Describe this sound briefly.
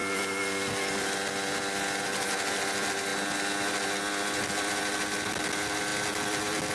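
X-1 pocket bike's small two-stroke engine running at speed.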